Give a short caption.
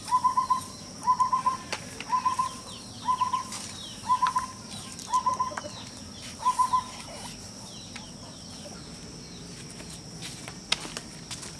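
Birds chirping and calling: a loud swooping call.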